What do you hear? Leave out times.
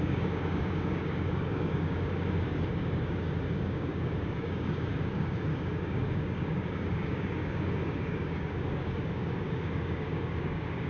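John Deere 9500i self-propelled forage harvester running under load, chopping corn and blowing silage through its spout into a truck alongside: a loud, steady engine drone mixed with the rush of the cutterhead and blower.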